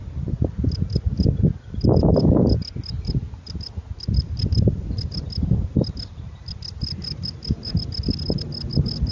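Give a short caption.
Field cricket singing: a steady run of short, high, pulsed chirps with brief pauses between runs.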